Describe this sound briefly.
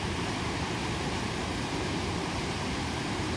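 Steady, unbroken rushing of whitewater rapids in a river.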